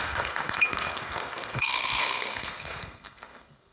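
Audience clapping after a correct answer: scattered claps that swell into a brief louder burst of applause about two seconds in, then die away.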